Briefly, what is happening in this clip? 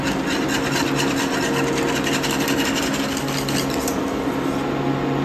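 Wire balloon whisk scraping and rattling in quick strokes against the sides and bottom of a stainless-steel saucepan, whisking a hot milk, egg-yolk and flour pastry cream as it thickens.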